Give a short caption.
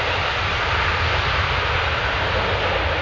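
Boeing 737-700 airliner's CFM56 jet engines during landing: a loud, steady rush of engine noise.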